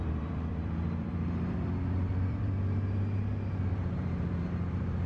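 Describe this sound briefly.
Cummins ISC diesel engine and Voith automatic transmission of a 2002 Gillig Advantage transit bus, heard from inside while the bus is under way.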